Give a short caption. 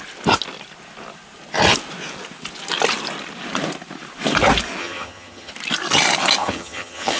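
Rubber boots treading in deep, sticky clay mud.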